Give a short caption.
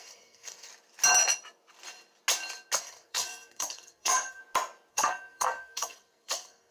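Wire potato masher smashing Doritos tortilla chips in a glass mixing bowl.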